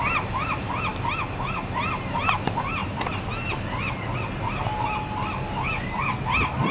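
A flock of gulls calling, a fast run of short yelping calls, about three a second, from several birds at once. Wind rumbles on the microphone underneath.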